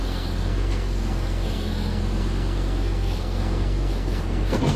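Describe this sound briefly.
Bobcat MT100 stand-on mini track loader's engine running steadily.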